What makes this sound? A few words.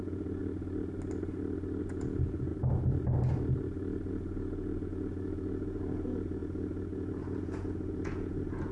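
thumps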